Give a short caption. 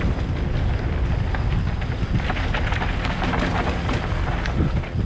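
Mountain bike riding a dirt trail: steady wind buffeting on the camera microphone over the rumble of knobby tyres, with frequent short rattles and knocks as the bike goes over bumps.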